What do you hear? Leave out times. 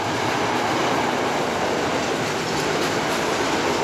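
Diesel locomotive hauling a passenger train approaching and passing close by.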